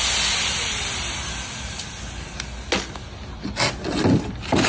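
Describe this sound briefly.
A steady hiss with a few sharp knocks of bricks and hand tools being handled on a plywood workbench.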